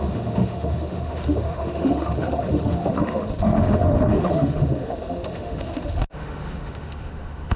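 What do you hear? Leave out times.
Underwater sound of scuba divers breathing through their regulators.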